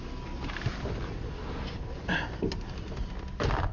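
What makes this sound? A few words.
car door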